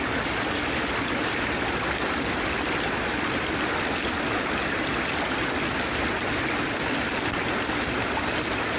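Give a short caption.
Shallow water running steadily over grass and around rocks, a continuous rushing trickle.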